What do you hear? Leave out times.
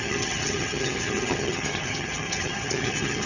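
Bathroom sink tap running steadily, with small scattered splashes as shaving lather is rinsed off the face.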